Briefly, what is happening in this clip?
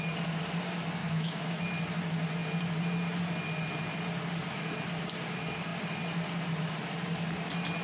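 Steady low hum with an even hiss over it as manchurian sauce bubbles in a wok on a gas stove, and a high-pitched beep sounding on and off.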